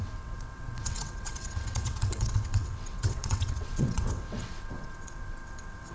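Typing on a computer keyboard: a quick, uneven run of faint key clicks as an email address is entered, with a faint steady tone underneath.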